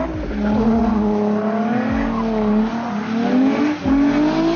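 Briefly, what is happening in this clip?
Nissan 350Z's 3.5-litre V6 revving up and down again and again as the car drifts in circles on wet asphalt, with tyres hissing as they slide.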